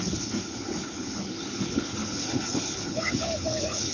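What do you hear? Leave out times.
Steam railway sounds: first a train rolling past with sparse clicks and knocks over a low rumble.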